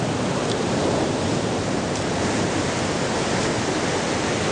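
Ocean surf breaking over rocks and washing up the sand: a loud, steady rush of waves.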